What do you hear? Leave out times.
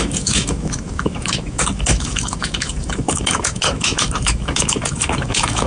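Close-up chewing and lip-smacking of a person eating fish curry and rice by hand: a steady run of short, wet mouth clicks and smacks.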